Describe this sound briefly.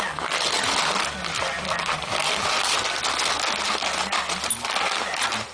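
A Shih Tzu shredding wrapping paper: busy, irregular crinkling, rustling and tearing of the paper in quick bursts.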